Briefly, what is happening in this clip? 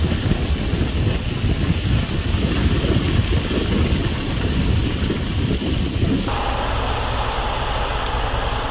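Outdoor ambience over several short clips: wind gusting on the microphone through most of it.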